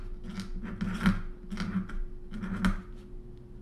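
A metal pen nib scratching across sketchbook paper while a word is written in ink. It comes as a series of short, scratchy strokes, several a second.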